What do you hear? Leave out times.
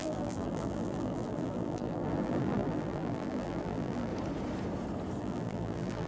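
Airbus A320 cabin noise: a steady deep rumble of the airliner in motion.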